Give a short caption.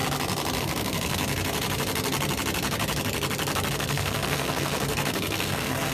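Industrial laser engraving system running while its beam etches a chalkboard panel: a steady machine hum with low tones under a loud hiss, and a fast, fine crackle throughout.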